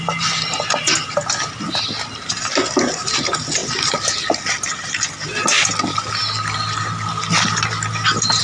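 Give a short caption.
Doberman puppies lapping and slurping from stainless-steel bowls: a run of small irregular wet clicks and laps.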